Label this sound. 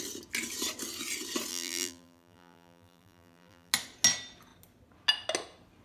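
spoon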